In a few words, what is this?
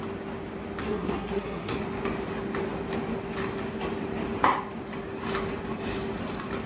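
handling noise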